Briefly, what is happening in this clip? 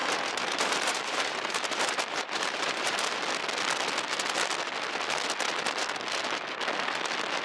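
Jet blast from a Boeing 737-800's CFM56 turbofans at take-off thrust: a loud, steady, crackling rush as the airliner accelerates away down the runway.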